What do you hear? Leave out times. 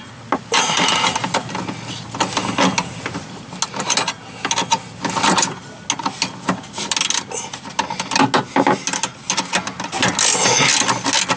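Rapid clicking of 10 mm wrenches working a bolt and Nylock nut tight on a throttle pedal.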